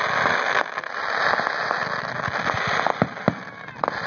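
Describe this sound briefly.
Aerial fireworks shells bursting, with many sharp bangs and pops in quick succession over a dense crackling hiss that swells and fades in waves.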